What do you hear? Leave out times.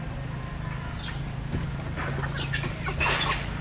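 A few short, sharp animal calls.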